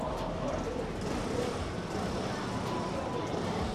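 Busy street ambience: a steady background hum with the faint voices of passers-by.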